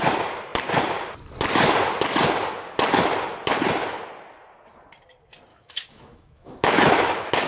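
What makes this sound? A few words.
pistol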